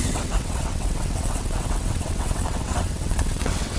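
A pen writing by hand on squared notebook paper: a faint scratching of many short strokes.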